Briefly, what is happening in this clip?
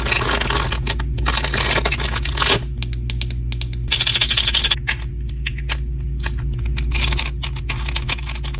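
Foil and plastic packaging crinkling, rustling and tearing as a miniature collectible candy pouch is opened, with sharp clicks and taps of fingernails on the tiny plastic replica candies. The handling comes in spells with short pauses between.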